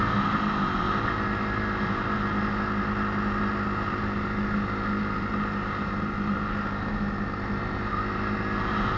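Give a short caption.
Honda CRF80F dirt bike's small single-cylinder four-stroke engine running while riding.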